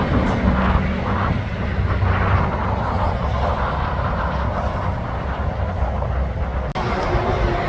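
A heavy articulated truck hauling a container trailer drives past, giving a steady low diesel rumble with tyre noise. The sound breaks off for a moment about six and a half seconds in, then another truck's low rumble carries on with a steady hum over it.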